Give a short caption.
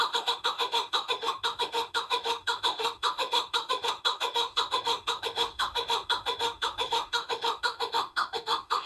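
Chukar partridge calling.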